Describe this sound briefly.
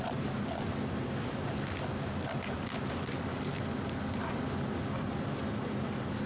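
A large kitchen knife cutting through crisp toasted bread and an egg omelette filling on a wooden cutting board: bouts of crunching and scraping, with knocks of the blade on the board, over a steady low hum.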